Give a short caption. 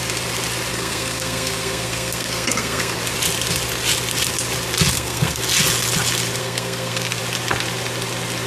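Pineapple fried rice sizzling in a frying pan while a wooden spatula stirs and scrapes it, with small clicks from the spatula over a steady low hum.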